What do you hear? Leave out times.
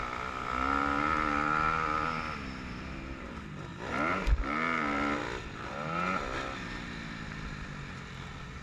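Motocross dirt bike engine revving up and falling back again and again as the bike accelerates and shifts around the track, close to the rider's helmet. Several sharp thumps break in.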